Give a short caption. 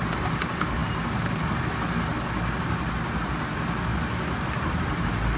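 Laptop keyboard keys being typed on: irregular clusters of light, sharp clicks over a steady low rumble.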